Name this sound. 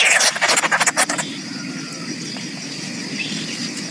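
grass rustling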